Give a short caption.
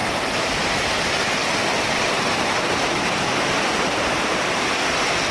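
Ocean surf washing on a beach.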